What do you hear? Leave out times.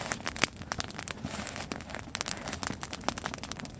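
Wood fire crackling with dense, irregular small pops and snaps.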